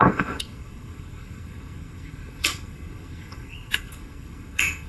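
Mouth sounds of someone eating a sour bilimbi (belimbing buluh) fruit: a sharp bite just after the start, then three more lip smacks or tongue clicks as she chews and tastes, the loudest being the first.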